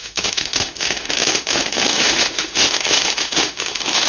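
Clear plastic bag crinkling and rustling in irregular crackles and clicks as it is handled and a wax-print fabric bracelet is slipped into it.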